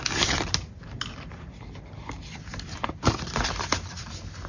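Paper banknotes and the clear plastic pouch of a cash binder rustling and crinkling as bills are pulled out and handled, with a sharp click a little over three seconds in.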